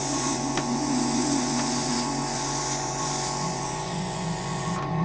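An airbrush hissing as it sprays paint in short spurts, used to spray out the last paint left in its cup. The hiss stops about five seconds in.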